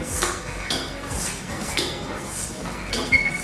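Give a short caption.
Hand air pump with a hose being worked in quick repeated strokes, pressurising a plastic bottle through its mouth.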